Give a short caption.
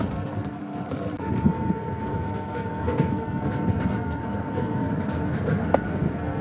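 A vehicle driving along a road: steady running noise with irregular small knocks and clatter.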